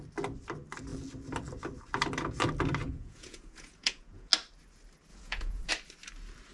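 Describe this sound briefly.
Irregular clanks, knocks and scraping of gloved hands working inside a sheet-metal furnace cabinet.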